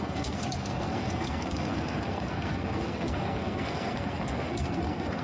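Engine of a narrow wooden motorboat running steadily under way, under a continuous rushing noise, with a few short ticks in the first second.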